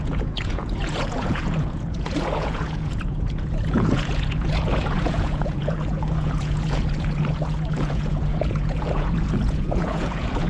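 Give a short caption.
A kayak being paddled, with the paddle blades dipping and splashing in irregular strokes over a steady low rumble of wind on the microphone and a constant low hum.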